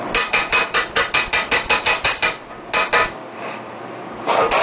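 Metal spoon clinking against a skillet in a quick, even run of about fifteen strikes, roughly six a second, while stirring flour into pan drippings for gravy; two more strikes follow about a second later, and a short cluster comes near the end.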